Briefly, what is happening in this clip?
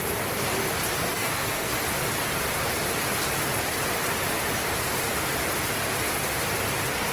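Steady rain falling hard and evenly on corrugated tin roofs and a flooded yard.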